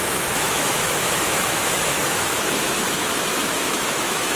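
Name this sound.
waterfall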